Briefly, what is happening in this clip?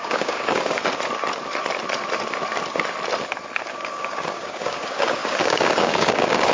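Lego passenger train running along plastic Lego track: a dense crackling clatter of its wheels and motor.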